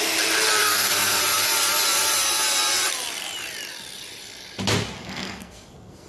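Cordless angle grinder with a cutting disc cutting through the metal band that clamps a CV boot onto a driveshaft's inner joint: a loud high whine with a gritty cutting hiss. About three seconds in it is let off and winds down with a falling whine, and a single sharp knock comes about five seconds in.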